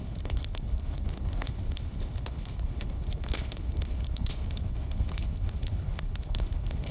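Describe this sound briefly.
Crackling fire: many irregular sharp pops and crackles over a steady low rumble.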